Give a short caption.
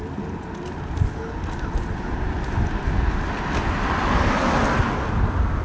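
A car approaching and passing.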